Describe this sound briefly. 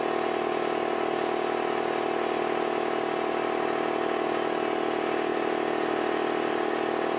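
Central Pneumatic oil-lubricated upright air compressor running steadily, its electric motor and piston pump filling the tank with an even, loud hum.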